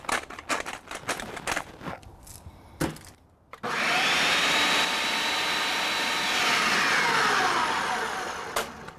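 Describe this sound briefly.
Food processor blending chimichurri sauce.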